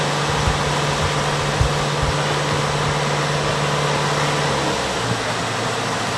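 Flooded mountain river rushing steadily, a loud even roar of fast brown water through a walled channel. Under it a wheeled excavator's diesel engine runs steadily, its hum dropping a little in pitch about four and a half seconds in.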